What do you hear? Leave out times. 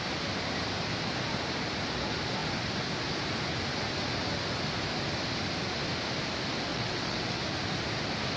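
Multi-tiered waterfall cascading over terraced rock, a steady, unbroken rush of falling water.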